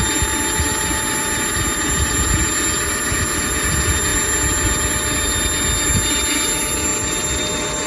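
Model gas turbine in an RC Pilatus Porter whining during start-up: several steady thin high tones, with a lower note joining near the end, over wind rumbling on the microphone.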